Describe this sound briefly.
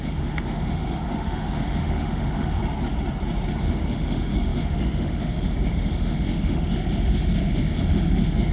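Y class diesel locomotive hauling a mixed train.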